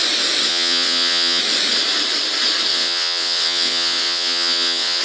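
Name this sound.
hairspray can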